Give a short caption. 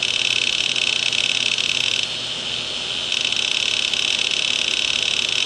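Opened hard disk drive's read/write head arm chattering rapidly as it seeks while a folder is deleted, a steady high buzzing over the whir of the spinning platter.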